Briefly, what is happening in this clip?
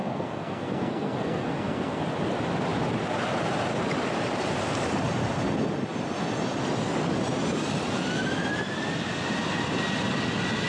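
Airliner engines running with a heavy noisy rush.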